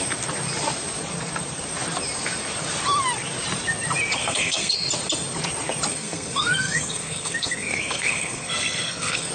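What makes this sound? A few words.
monkey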